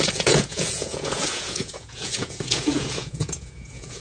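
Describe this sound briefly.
Scissors cutting through packing tape on a cardboard shipping box.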